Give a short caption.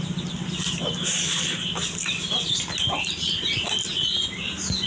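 Chickens clucking and small birds chirping, with scattered short clicks.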